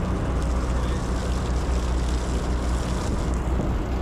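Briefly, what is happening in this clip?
A sportfishing boat's engine running with a steady low drone.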